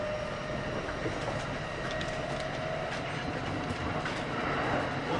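Kintetsu 5800 series electric train running between stations, heard from on board: a steady rumble of wheels on rail with scattered clicks from the track and a faint whine that edges up slightly in pitch.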